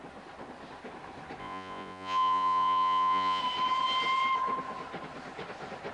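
Steam locomotive whistle blown once, a single steady note of about two seconds starting about two seconds in, over the steady running of a steam tank engine hauling coaches.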